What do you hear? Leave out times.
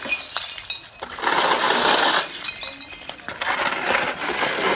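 Many glass bottles clinking and broken glass crunching and scraping as spilled bottles and plastic bottle crates are picked up and moved, in busy stretches broken by a few short lulls.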